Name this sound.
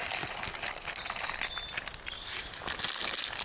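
rustling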